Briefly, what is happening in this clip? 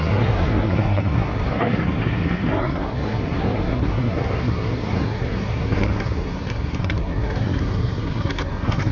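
Motorcycle engine running under way, mixed with wind rushing over a head-mounted camera's microphone.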